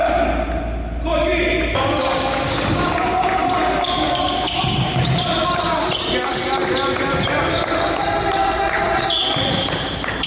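A basketball bouncing again and again on a gym's hardwood floor, with people talking over it in the echoing gym.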